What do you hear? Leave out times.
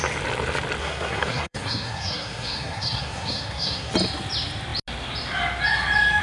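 Village chickens: a rooster crowing, over a steady background hum.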